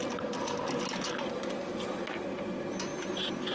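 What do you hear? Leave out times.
Hand ratchet with a socket clicking rapidly, over and over, as the wheel nuts are spun off a car wheel.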